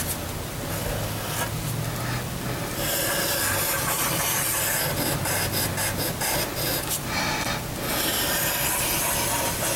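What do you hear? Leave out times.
Pencil scratching across sketchpad paper in runs of quick strokes.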